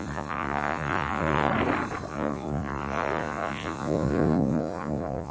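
Wind buffeting the phone's microphone on a moving scooter, a loud, rough, fluctuating rush mixed with road and engine noise. A man's voice starts near the end.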